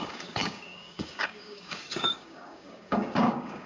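Hammer striking a brass drift against a Massey Ferguson 35's front wheel hub, tapping the new wheel bearing into place. There are several light metal taps over the first two seconds, then a louder knock about three seconds in.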